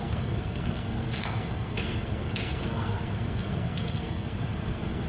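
Steady low room rumble with a few sharp, scattered small clicks, about one every second or so.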